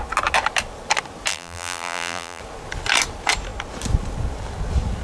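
A dozen or so sharp, short clicks and snaps at irregular spacing, with a brief rustle about one and a half seconds in.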